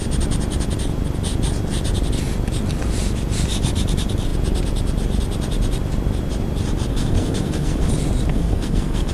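White charcoal pencil scratching on a painted paper book page in flurries of quick, short strokes with brief pauses between them.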